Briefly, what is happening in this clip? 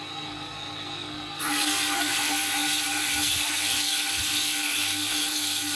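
Bead-making machine's spindle motor running steadily while a sapphire bead is ground against its spinning tool, giving a steady high grinding hiss over the motor's hum.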